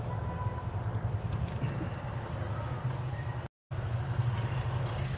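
Auto-rickshaw engine idling with a steady low rumble while the vehicle stands. The sound cuts out completely for a moment about two-thirds of the way in.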